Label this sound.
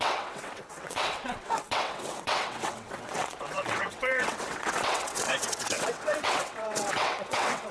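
gunshot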